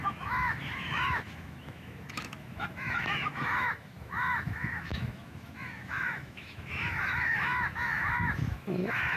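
Crows cawing over and over in runs of several calls, with a single sharp click about four and a half seconds in.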